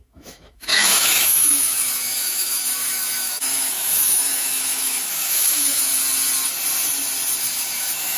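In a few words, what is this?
angle grinder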